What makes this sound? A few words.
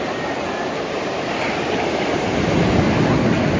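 ocean waves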